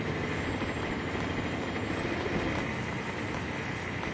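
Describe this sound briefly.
2003 MCI D4500 coach's Detroit Diesel Series 60 engine running under way, heard from on board the bus, with a steady high whine over the engine.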